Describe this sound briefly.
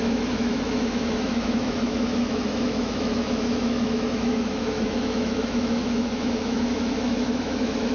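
Anti-smog gun (mist cannon) running, its big fan blowing out a water mist: a loud, steady rush of air over an even low hum.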